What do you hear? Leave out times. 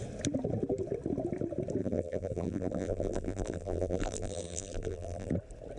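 Underwater sound of scuba diving heard through a camera's waterproof housing. A steady low rumble of water and regulator exhaust bubbles runs throughout.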